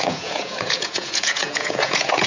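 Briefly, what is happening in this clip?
Metal spoon stirring thick banana-and-flour fritter batter in a plastic container: a rapid, uneven run of clicks and knocks against the sides.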